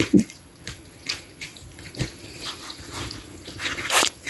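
Kitten lapping water from a bowl: a few quick laps at about four a second at the start, then fainter irregular ticks and one sharper click near the end.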